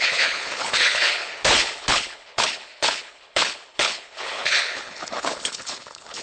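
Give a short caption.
A pistol fired in quick pairs, some thirty shots in all, with short breaks between strings of fire.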